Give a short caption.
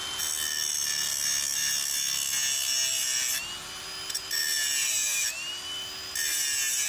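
Small handheld power tool cutting away part of a metal fin.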